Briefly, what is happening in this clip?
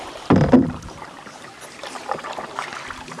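Canoe paddle strokes.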